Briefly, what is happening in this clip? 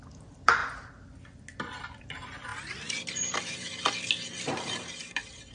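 Metal spoon stirring baking soda into water in a plastic bowl, with light clicks and scrapes against the bowl.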